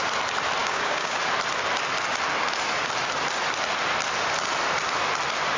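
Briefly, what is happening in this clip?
Speedball rackets striking tethered balls in rapid succession: a fast, unbroken run of sharp hits that blur into a steady hiss.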